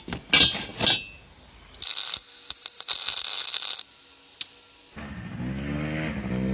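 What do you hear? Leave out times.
A handful of sharp knocks, a brief hiss.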